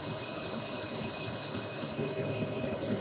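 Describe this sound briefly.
Vevor 7.4-quart stand mixer's motor running steadily with a constant high whine while its stainless steel paddle creams butter and sugar in the bowl.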